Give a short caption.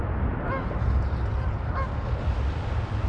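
Geese honking.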